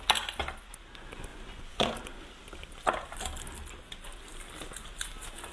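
Hands tearing and handling a large piece of cooked meat over a serving tray: crackly rustling, with a few sharp clicks about a third of a second, two seconds and three seconds in.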